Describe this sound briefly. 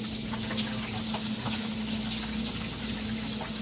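Breaded chicken drumsticks frying in hot oil in a wok: a steady sizzle with scattered crackling pops, and a few sharper clicks.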